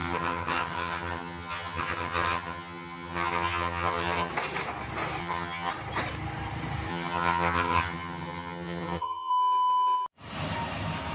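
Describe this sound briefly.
Hitachi hydraulic excavator working, its diesel engine running steadily, with repeated knocks and cracks as it handles felled tree branches and motorbikes passing.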